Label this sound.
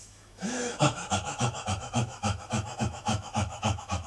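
human panting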